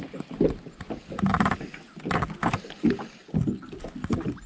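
Water splashing, with scattered knocks and handling noise, as a caught redbreast tilapia is released back into the water.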